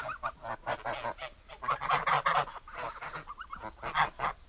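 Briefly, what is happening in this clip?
Geese honking, one call after another with only short gaps between them.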